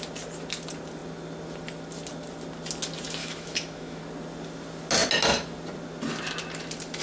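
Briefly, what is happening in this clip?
Scattered knocks and clatters against a frying pan, with rustling of plastic wrapping, as a frozen chub of ground venison is worked out of its wrapper into the pan.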